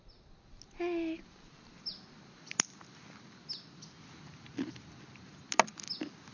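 Pistachio shells being cracked open by hand and the nuts eaten: a few sharp cracks and clicks, one loud crack about two and a half seconds in and a quick cluster near the end. A short hummed "mm" comes about half a second in.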